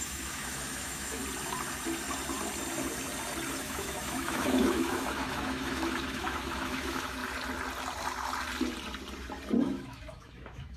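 Commercial tankless toilet flushing: a steady rush of water for about ten seconds, a short louder burst near the end, then it tapers off to a quieter trickle.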